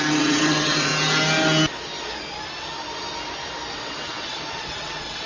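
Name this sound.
power tool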